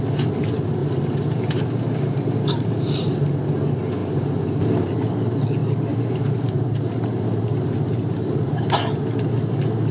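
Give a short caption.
Airbus A330 cabin noise heard from inside, taxiing with its Rolls-Royce Trent 700 engines at low thrust: a steady low rumble that neither builds nor fades, with a couple of short faint ticks.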